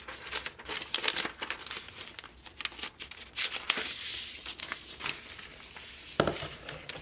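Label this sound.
wrapping sheet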